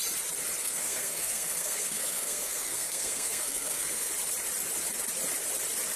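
Steady hiss of flowing stream water, with a short louder burst of noise just after it begins.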